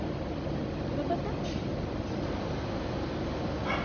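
A steady, loud low rumble of background noise, with faint voices over it.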